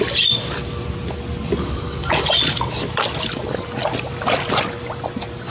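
Water splashing and sloshing in short, irregular spells as a West Highland white terrier paddles through a swimming pool, with one sharp splash near the end.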